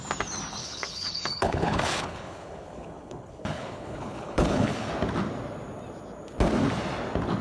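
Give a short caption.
Aerial consumer fireworks.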